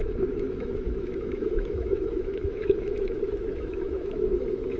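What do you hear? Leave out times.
Muffled underwater sound picked up by a camera held below the surface while snorkelling: a steady low rumble of moving water.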